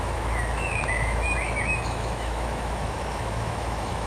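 Outdoor ambience with a few short bird chirps in the first half, over a steady low rumble.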